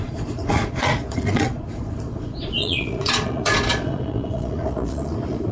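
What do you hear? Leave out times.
Scattered metal clinks and knocks as a stainless-steel pressure cooker is opened and its lid handled.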